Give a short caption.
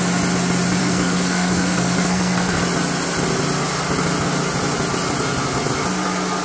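Wood-Mizer LT40 portable band sawmill running, its Honda gasoline engine holding a steady pitch while the band blade saws through white cedar.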